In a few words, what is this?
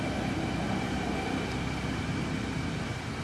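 traffic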